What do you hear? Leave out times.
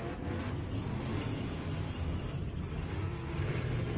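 Demolition derby car's rear-mounted V8 running loud inside the stripped cabin, its pitch rising and falling as it revs up and eases off.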